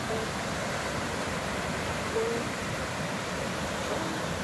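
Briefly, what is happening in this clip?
Steady rush of a small mountain waterfall and the shallow stony stream below it.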